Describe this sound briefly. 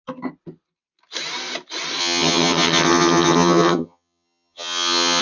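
Power drill boring pocket holes into the wood of the counter top, running in two bursts.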